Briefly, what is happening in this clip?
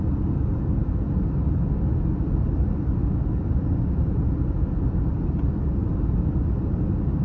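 Airbus A321 cabin noise: a steady low rumble of engines and airflow with a faint steady hum above it, unchanging throughout.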